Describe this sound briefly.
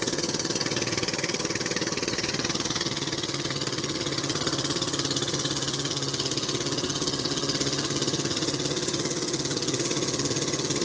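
Outrigger fishing boat's engine running steadily: a loud, even drone that holds unchanged throughout.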